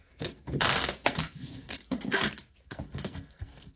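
Packing tape being pulled off the roll and pressed across a cardboard box, in two noisy pulls: one about a second in and another at about two seconds, with small taps and rustles between.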